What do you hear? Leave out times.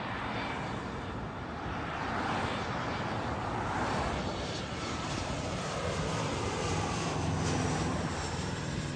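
Jet airliners on final approach passing low overhead with steady engine roar: first an Embraer E175 regional jet.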